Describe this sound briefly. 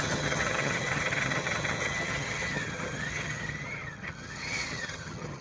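Electric ducted fan of an RC F-16 model jet running: a steady high whine over a rushing noise that slowly fades as the jet rolls away.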